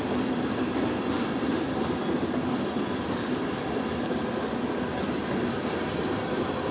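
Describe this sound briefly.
Freight cars rolling past at a grade crossing: a loud, steady rumble and rattle of steel wheels on the rails, with no letup as flatcars, a tank car and covered hoppers go by.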